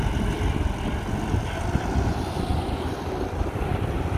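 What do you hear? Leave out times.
Cat 312B hydraulic excavator running under load as it digs and swings soil into a waiting dump truck, its diesel engine droning steadily over the truck's idling engine.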